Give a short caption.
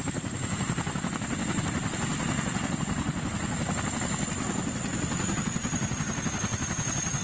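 Boeing CH-47 Chinook tandem-rotor helicopters flying in low and hovering, their rotors giving a steady, rapid chop under the high whine of the turboshaft engines.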